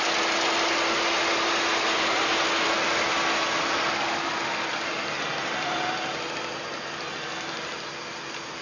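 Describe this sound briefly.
Iseki rice combine harvester running under load as it cuts standing rice: a steady engine and machinery drone with a constant hum.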